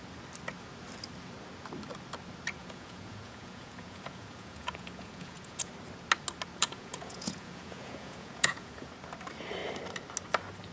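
Small screws and a screwdriver clicking against the steel drive bracket of a Synology DS215j NAS while a 3.5-inch hard drive is screwed in. The clicks are sharp and scattered, bunched about five and a half to seven and a half seconds in, with the loudest one about eight and a half seconds in.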